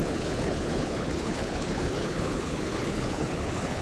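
Steady rush of a river running high, spilling over a low weir.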